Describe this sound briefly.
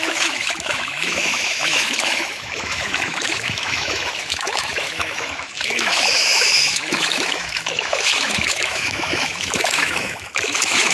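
Footsteps wading through ankle-deep river water: a continuous run of splashes and sloshes as feet lift and drop through the shallows.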